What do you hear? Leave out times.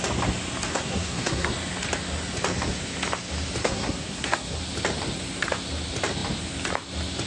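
Ecosystem Quick 106 thermal film laminator running in production, sheets feeding through.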